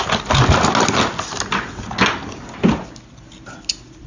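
Hands rummaging through a box of art supplies: pencils, rulers and paper clattering and rustling for about three seconds, then a few small clicks.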